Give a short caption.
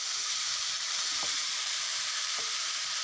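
Masala-marinated meat pieces dropped into hot oil in a pan, sizzling loudly.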